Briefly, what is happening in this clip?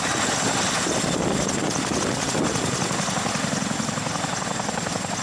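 CH-47 Chinook tandem-rotor helicopter hovering low and settling to the ground, its rotors beating steadily over the engines' running noise with a thin high whine.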